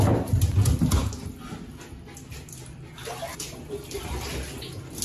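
A wet Shiba Inu puppy jumping into an empty bathtub: loud thuds and scrabbling of its paws on the tub in the first second or so, then fainter scuffing.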